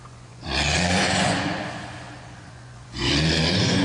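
A person's forceful exhalations, one hard breath out with each upward dumbbell punch, heard twice about two and a half seconds apart, each trailing off over a second.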